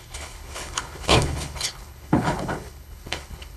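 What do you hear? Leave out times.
Irregular handling sounds of beads and cord being threaded through the slits of a cardboard abacus frame: light clicks, taps and rustles, with a few sharper knocks scattered through.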